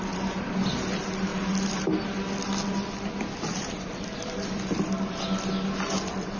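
Hands kneading soft, sticky bun dough in a plastic bowl: faint wet squishing and patting, with one sharper knock about one and a half seconds in, over a steady low hum.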